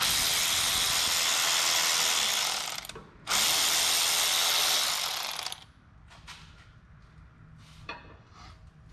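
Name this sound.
cordless ratchet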